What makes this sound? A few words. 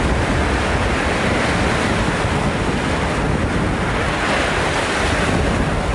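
surf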